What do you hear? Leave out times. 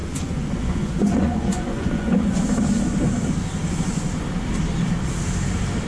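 City bus driving, heard from inside the front of the bus: a steady low rumble of drivetrain and road noise, with a few light clicks and rattles scattered through it.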